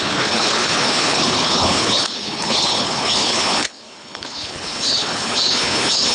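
Insects calling in summer vegetation: a steady high buzz with evenly repeating pulsed chirps, over a broad outdoor hiss. The sound drops away abruptly a little past three and a half seconds in, then builds back up.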